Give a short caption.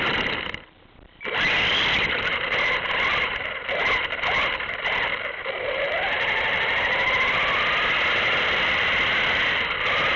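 A vehicle's engine and drivetrain running at road speed, heard loud and distorted from inside the cab, with a whine that rises and falls in pitch as the vehicle speeds up and slows.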